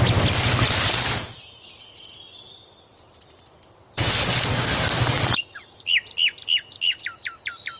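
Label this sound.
bird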